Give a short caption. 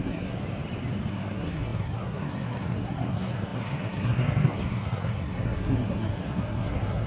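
Outdoor ambience of wind rumbling on the microphone.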